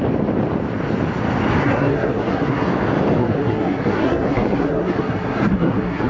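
Jet engine noise from a Boeing 787-9's GEnx-1B turbofans as the airliner passes low overhead on final approach with gear down: a steady, rough rumble, mixed with wind buffeting the microphone.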